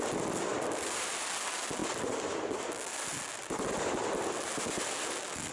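Aerial fireworks in a dense barrage: many shells bursting in quick succession over continuous crackling, with no gaps.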